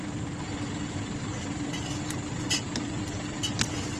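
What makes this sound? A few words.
fan motor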